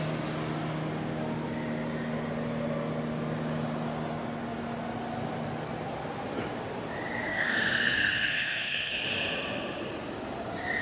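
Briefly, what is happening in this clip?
Go-kart driving laps on an indoor concrete track.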